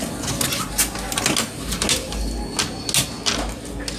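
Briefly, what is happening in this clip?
Irregular sharp clicks and taps of plastic and metal parts as hands work the opened chassis and motherboard of a Toshiba Satellite C640 laptop.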